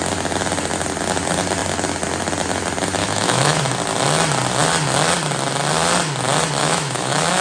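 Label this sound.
model engine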